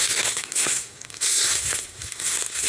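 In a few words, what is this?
footsteps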